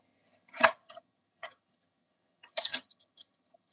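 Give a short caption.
Scattered clicks and knocks of acrylic cutting plates being cranked through a Mini Big Shot die-cutting machine and lifted out.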